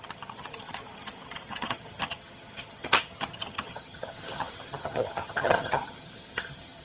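Light plastic clicks and clacks from the main brush housing of a Roborock S6 robot vacuum being unclipped and lifted out of its plastic chassis: scattered single clicks at first, then a louder bunch of clacks a little past the middle.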